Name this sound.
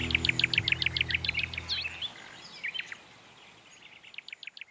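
bird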